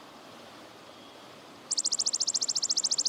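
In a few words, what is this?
grasshopper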